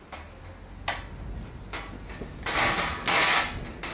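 Metal skull jig being handled and tipped down onto a metal tray: a few light clicks, then two short scraping slides of metal on metal near the end, the second the loudest.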